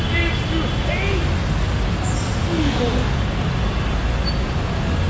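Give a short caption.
Steady low rumble of heavy city street traffic, with scattered voices of people nearby.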